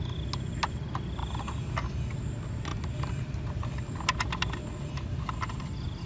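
Small screw being driven by hand screwdriver into a plastic toy truck chassis: irregular sharp plastic clicks and ticks, coming in quick clusters past the middle, over a steady low background rumble.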